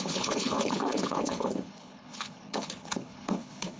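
Stone pestle pounding raw green tamarind with salt in a granite mortar (rolu): a stretch of rapid rough crushing and scraping, then separate dull knocks about three a second.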